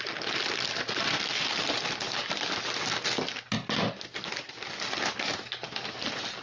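Plastic mailer bag crinkling and rustling as it is handled and cut open with scissors, with a louder crackle about halfway through.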